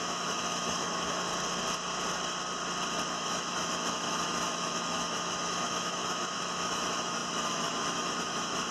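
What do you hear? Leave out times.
TimberKing 2000 band sawmill's engine and hydraulics running steadily, with a slightly wavering whine over the engine noise, as the hydraulic levers are worked to turn the pine cant over.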